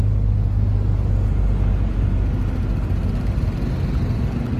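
City street traffic: a steady low engine rumble from vehicles close by, settling into a more even traffic hum after about two seconds.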